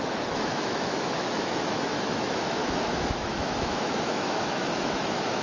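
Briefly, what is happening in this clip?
Water rushing over the rocks of a dam spillway: a steady whitewater rush.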